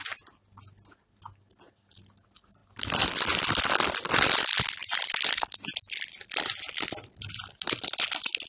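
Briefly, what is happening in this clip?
Clear plastic bag crinkling and rustling in irregular bursts as a ring-necked parakeet pokes its beak into it after the food inside, loudest in two long stretches.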